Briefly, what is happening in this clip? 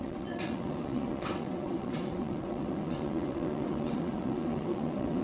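Metal spatula knocking and scraping against a wok during stir-frying.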